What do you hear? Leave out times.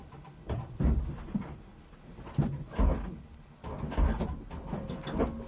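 A string of sharp knocks and thuds inside the Vauxhall Astra rally car as the crew climb back in and doors shut.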